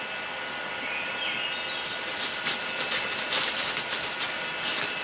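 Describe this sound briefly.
Border collie's paws rustling and crackling through dry fallen leaves.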